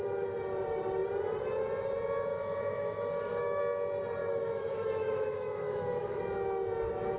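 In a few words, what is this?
siren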